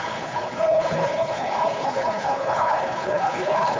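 Indistinct, distant speech over outdoor background noise, with no clear sound of the bikes or other activity.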